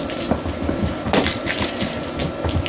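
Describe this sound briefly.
Scattered light knocks, clicks and scuffles of kittens scrambling and pouncing at a wand toy on a carpeted floor, with three sharper knocks spread through.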